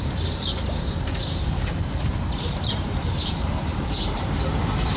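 Birds chirping in short, repeated calls, about two a second, over a steady low rumble.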